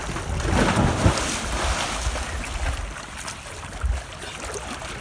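Lake water splashing as a person swims, with wind rumbling on the microphone.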